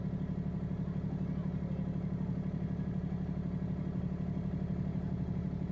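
Small boat's inboard engine running steadily under way, with a rapid even beat.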